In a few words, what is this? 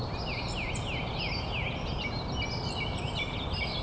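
birds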